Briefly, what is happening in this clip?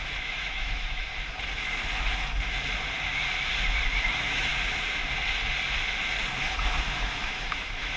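Wind rushing over the microphone of a helmet-mounted camera, a gusting low rumble, with the steady hiss of skis carving on groomed snow.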